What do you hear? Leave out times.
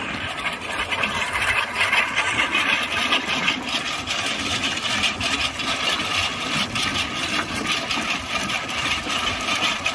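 Massey Ferguson 9500 Smart tractor's diesel engine running steadily under load while it pulls a chain trencher cutting a pipeline trench, with a constant clattering rattle from the digging chain and soil.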